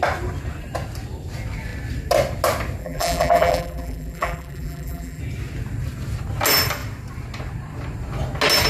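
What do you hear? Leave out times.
Metal speaker-cabinet rigging brackets and fittings clanking and clicking as they are handled and fitted together: irregular sharp metal knocks, a few of them louder, over a steady low rumble.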